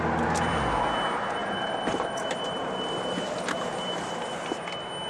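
Sports car engine running with a steady low drone, heard from inside the open-top car. It stops about a second in, leaving wind and road rush with a thin steady high whine and a few sharp clicks.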